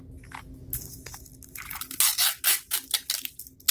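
Wrapping of a Mini Brands capsule ball being torn and peeled off by hand: irregular crinkling and ripping rustles, getting busier about halfway through.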